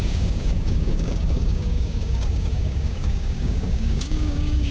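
Busy street traffic heard from a moving vehicle: a steady deep rumble of engines and road noise from passing motorcycles and rickshaws. Near the end a single held tone sounds for about a second.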